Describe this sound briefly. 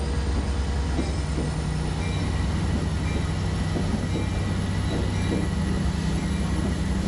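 LIRR DM30AC diesel-electric locomotive pulling a train out of a station.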